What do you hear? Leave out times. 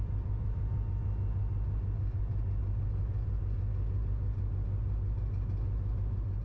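EMD SD40-3 diesel-electric locomotive, with its 16-cylinder two-stroke EMD 645 engine, running with a steady low rumble while the train is under way.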